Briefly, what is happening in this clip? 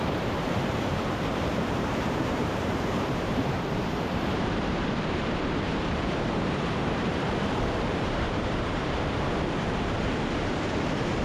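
Whitewater of a river rapid rushing steadily and loudly.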